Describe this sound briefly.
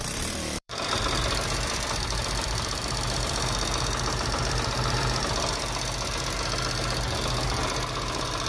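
Altered CD 70 motorcycle's single-cylinder four-stroke engine, fitted with a GN5 piston and a 27 cam, running steadily at idle. The rocker clearances have been left loose so the valves can seat, which gives a tappet 'tak tak' ticking.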